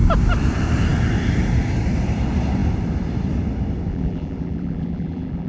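Passenger plane passing low overhead on its landing approach. Its engine noise is loudest at first and fades steadily as it moves away.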